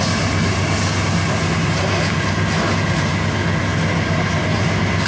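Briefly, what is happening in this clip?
A heavy vehicle engine running steadily with a low rumble and a few scattered knocks.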